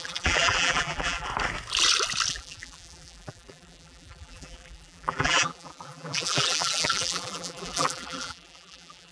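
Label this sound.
water splashing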